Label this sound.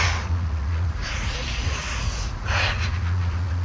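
breathing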